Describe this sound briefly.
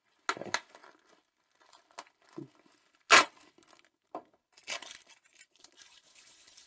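Packing tape being pulled and torn off a bubble-wrapped box in a series of short rips, with crinkling of the plastic wrap between them.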